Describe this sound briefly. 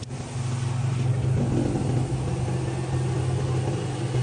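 A newly installed garbage disposal running on its test run with water flowing through it: a steady motor hum over the rush of water.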